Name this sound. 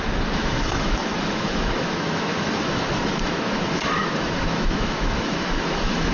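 wind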